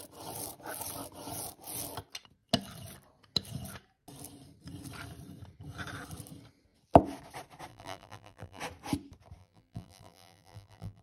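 3D-printed ink roller worked through relief ink and over the printing block, a run of short, even rolling strokes, with a few sharp knocks, the loudest about six and a half seconds in. Near the end, faint light rubbing of a hand over paper on the inked block.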